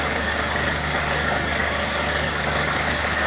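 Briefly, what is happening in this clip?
Borewell drilling rig running steadily.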